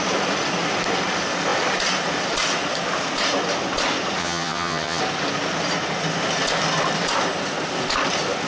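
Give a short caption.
A heritage diesel locomotive passing under power with a rake of coaches.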